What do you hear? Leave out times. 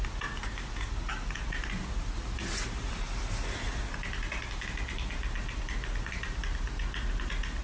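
A cat chattering at prey it can't reach.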